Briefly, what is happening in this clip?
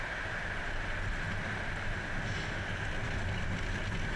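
Riding noise from a bicycle on the move.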